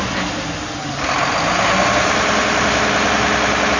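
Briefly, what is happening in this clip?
McNeilus manual side-loader garbage truck on a Mack LR chassis running at idle.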